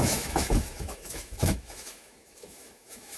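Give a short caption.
Kittens playing and scuffling, with irregular rustling, scratching and light knocks from paws and bodies on sheeting and boards. A few sharper knocks stand out among the rustles.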